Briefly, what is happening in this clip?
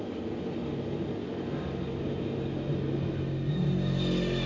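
V8 Supercars race cars driving past on the circuit, each engine note falling in pitch as the car goes by.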